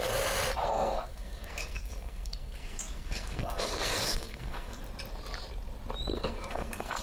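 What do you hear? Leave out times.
Two people eating instant noodles with forks: close chewing and slurping.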